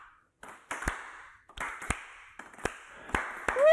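Hand claps: about eight single sharp claps in an uneven rhythm, each with a short ring of room echo.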